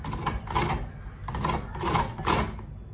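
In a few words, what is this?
grater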